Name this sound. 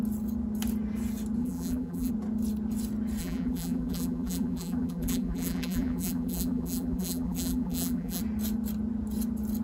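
foil pan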